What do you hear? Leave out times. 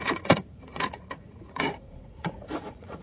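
Hard plastic clicking and clattering as a toy side-loader garbage truck's lifting arm is worked by hand and toy wheelie bins are knocked and set down.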